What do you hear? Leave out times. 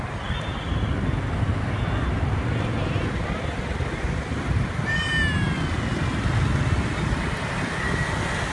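Dense motorbike and car traffic with a steady engine and road rumble and the voices of a crowd.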